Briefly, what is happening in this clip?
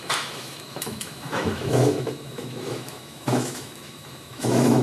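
Irregular knocks, shuffles and scrapes of people standing up among metal folding chairs and walking on a hard floor.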